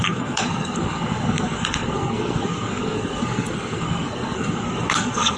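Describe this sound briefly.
Metal kitchen utensils, a wire whisk and a spoon, clicking against a metal cooking pan: scattered sharp clicks, several in pairs, over a faint steady hiss.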